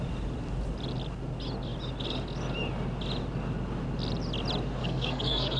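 Birds chirping: many short, high chirps scattered throughout, over a faint low hum.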